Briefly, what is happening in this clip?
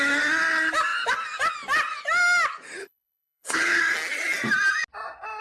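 A woman shrieking and wailing in short cries that rise and fall in pitch, broken by two brief silences.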